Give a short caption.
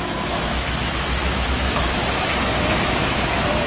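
Heavy trucks and motorcycles passing on a wet road: engines running and tyres hissing on the wet asphalt.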